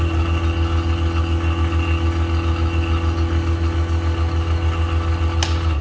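Fieldpiece VPX7 10 CFM two-stage vacuum pump running steadily with a fast pulsing hum as it pulls down a recovery tank through a non-vacuum-rated quarter-inch hose. Near the end there is a click, and the pulsing drops away to a quieter, steady hum.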